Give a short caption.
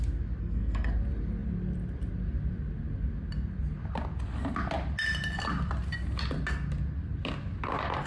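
Small hard objects clinking and knocking together in scattered light clinks, each with a short ring.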